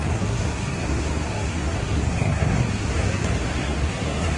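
Steady low rumble of motor vehicles.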